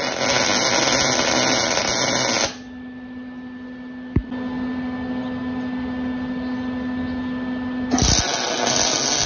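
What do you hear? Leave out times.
MIG welder laying two short welds on a steel go-kart frame.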